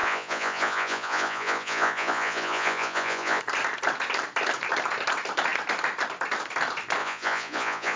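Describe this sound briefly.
Audience applauding.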